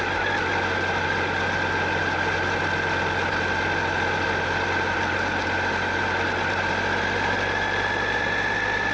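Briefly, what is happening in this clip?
Triumph Tiger 800 XC's three-cylinder engine running as the motorcycle is ridden.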